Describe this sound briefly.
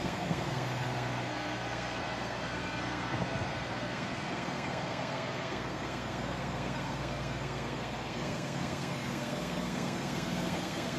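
CrossCountry HST Class 43 power car 43 304 pulling away under power, its MTU 16V4000 diesel engine working hard with a steady low drone.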